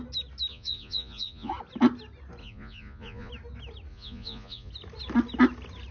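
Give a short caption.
Newly hatched Pekin ducklings peeping in bouts of rapid, high chirps.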